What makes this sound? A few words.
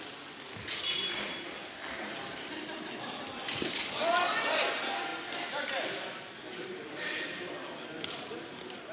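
sword clash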